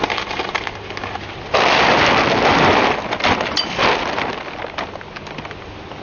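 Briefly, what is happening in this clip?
Blue plastic tarp crinkling and rustling as it is pulled and hung on a pop-up canopy frame.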